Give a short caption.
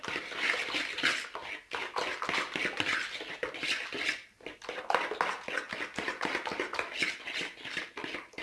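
Metal fork whisking a frothy liquid mixture fast in a plastic bowl.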